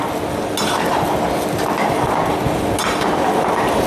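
Pasta and tomato sauce sizzling in a frying pan while a metal spoon stirs and tosses them, scraping and clicking against the pan. There are sharper knocks about three-quarters of a second in and again about three seconds in.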